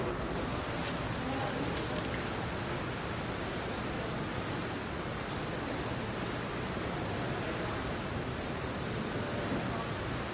frankfurt a. main, rebstock bath, sauna
in the sauna, footsteps in wet sandals, sounds of the bar
soundmap d: social ambiences/ listen to the people - in & outdoor nearfield recordings